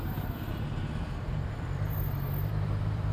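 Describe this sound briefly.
Motorcycle engine running at low, varying speed while riding slowly through dense city traffic, with the surrounding traffic noise.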